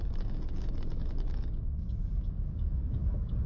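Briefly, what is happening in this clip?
A car being driven.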